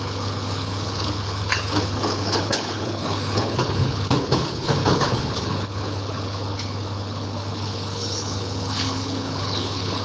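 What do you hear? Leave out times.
JCB 205 tracked excavator's diesel engine running steadily under load, with scattered knocks and scrapes of the steel bucket in broken rock and concrete rubble.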